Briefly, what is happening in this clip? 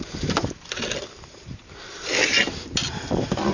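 Irregular knocks, rubs and scrapes as a landing net holding a freshly caught redfish is brought aboard and handled on a fibreglass skiff's deck.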